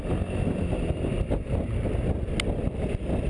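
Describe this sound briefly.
Quadro 350D tilting three-wheel scooter's single-cylinder engine running under way uphill, heard from the rider's chest, its pitch rising and falling with the throttle through the bends.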